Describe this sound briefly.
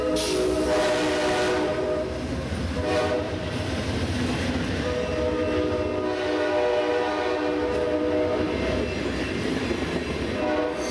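Air horn of an Amtrak GE P42 diesel locomotive sounding a long series of blasts with short breaks between them. The passenger train rumbles and clatters past at street level.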